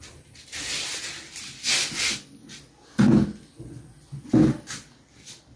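Handling noise: rustling and brushing, then two loud dull knocks about a second and a half apart, with a few faint clicks around them.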